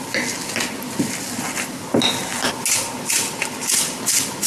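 Metal potato masher knocking and clicking against a glass bowl while mashing boiled potatoes. From about three seconds in, a salt grinder is twisted over the bowl: a run of about six short, gritty scrapes roughly half a second apart.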